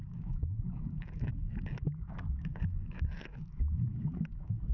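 Water churning and sloshing around a camera held at or just under the surface by a snorkeler. It comes through as a loud, uneven low rumble with many scattered sharp clicks.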